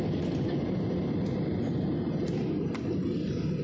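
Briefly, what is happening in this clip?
Steady in-flight cabin noise of an Airbus A320-family airliner, heard from a window seat over the wing: a loud, low, unbroken rumble of engines and airflow.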